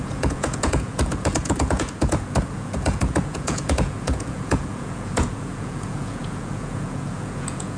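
Computer keyboard being typed on: a quick, irregular run of keystrokes that stops about five and a half seconds in, leaving a low steady hum.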